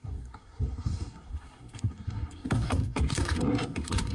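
A freshly landed red snapper flopping on a fiberglass boat deck. A quick run of knocks and slaps starts a little under three seconds in and lasts about a second and a half.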